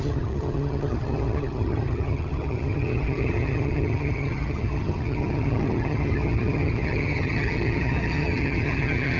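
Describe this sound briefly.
Skånetrafiken Pågatåg X61 electric multiple unit pulling into a station platform: a low rumble with a high whine that grows louder as the train comes close.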